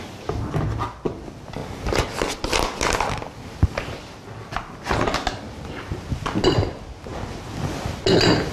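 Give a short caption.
Plastic margarine tub and packaging crinkling and rustling as margarine is emptied onto flour in a glass mixing bowl.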